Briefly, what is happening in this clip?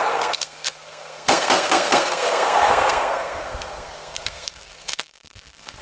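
Pistol fire in a FAST drill string.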